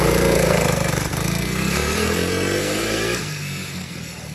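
Child's quad ATV engine revving as it pulls away, then fading as the quad rides off, its higher tones dropping away about three and a half seconds in.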